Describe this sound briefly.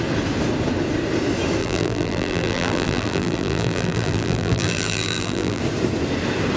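Double-stack intermodal freight train passing close by, its steel wheels rumbling and clacking over the rail joints in a loud, steady stream.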